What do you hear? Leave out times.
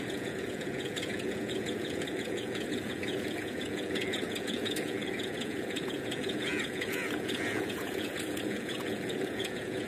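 An engine running steadily without a break, with a few short high chirps scattered through it.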